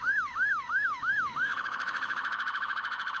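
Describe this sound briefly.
Volvo fire engines' diesel engines running, with road traffic.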